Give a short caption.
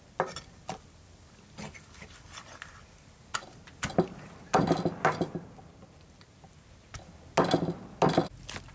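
A knife chopping on a wooden cutting board.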